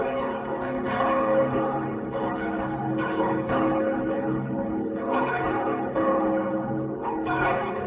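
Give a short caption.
Church bells swinging and ringing together in a Westminster-chord peal, the largest a 1906 Causard bronze bell in C♯3 of about 1.9 tonnes, heard close-up inside the belfry.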